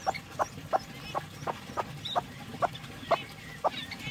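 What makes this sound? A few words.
hen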